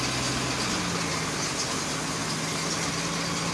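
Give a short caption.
A small wooden passenger boat's engine running steadily under way.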